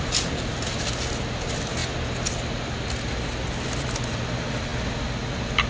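Aluminium foil crinkling in a few short, sharp rustles, the strongest near the end, as a foil-wrapped package is handled and opened. Under it runs a steady low hum.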